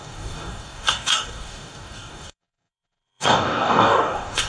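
Smith & Wesson M&P22 pistol firing .22 LR: sharp reports, two in quick succession about a second in, then after the sound cuts out for about a second, two more, the first of them with a short trailing echo.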